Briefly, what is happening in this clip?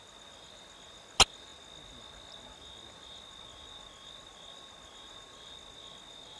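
Night chorus of calling frogs.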